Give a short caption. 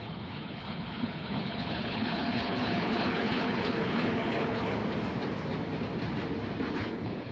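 Freight train of tank wagons passing close by, its wheels clattering over the rail joints.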